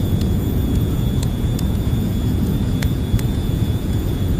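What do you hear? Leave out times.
Wood campfire crackling, with scattered single sharp pops from the burning sticks over a low steady rumble.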